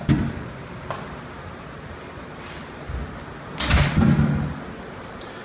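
A door knocking shut: a sharp knock shortly after the start, then a louder thud about four seconds in followed by a couple of softer thuds.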